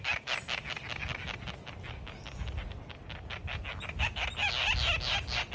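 White terns (fairy terns) chattering: a rapid run of short repeated calls, about seven a second, loudest at the start and again about five seconds in.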